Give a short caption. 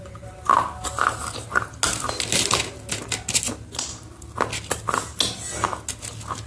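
Crunching and chewing of a crisp brown edible cup, with pieces snapped off it by hand: irregular sharp crunches.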